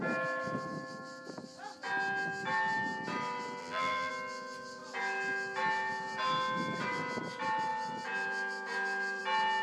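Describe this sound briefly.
Church bells ringing, struck many times in quick irregular succession, their tones overlapping and ringing on.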